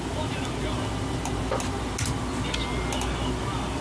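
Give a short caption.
A few separate keystrokes on a computer keyboard.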